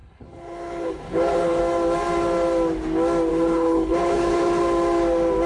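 Steam locomotive whistle sounding several notes together: a short blast, then a long blast held for about four and a half seconds that wavers slightly before cutting off. A low rumble from the train runs underneath.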